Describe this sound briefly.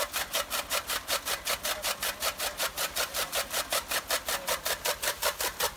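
Tractor-driven flywheel chaff cutter chopping green fodder stalks.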